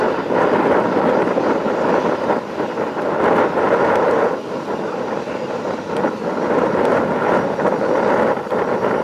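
Twin-turbofan Embraer ERJ-145 jet taxiing past at low power: a steady engine rush whose loudness rises and falls unevenly.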